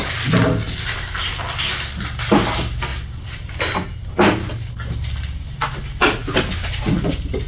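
Irregular wooden knocks, clatter and scraping as a large wooden board frame is handled and carried through a doorway, with footsteps on a debris-strewn floor, over a steady low hum. The loudest knocks come about two and a half and four and a half seconds in.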